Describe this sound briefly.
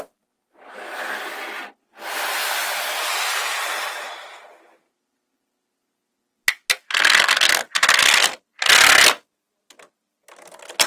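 Small magnetic balls clicking and snapping together.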